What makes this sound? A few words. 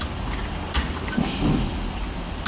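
soldering work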